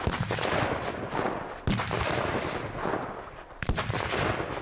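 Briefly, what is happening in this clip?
A 19-shot salute firework cake firing: about eight sharp bangs at uneven intervals, with a noisy hiss between them.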